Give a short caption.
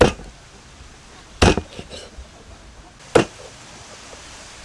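Meat cleaver chopping raw frog pieces on a thick round wooden chopping block.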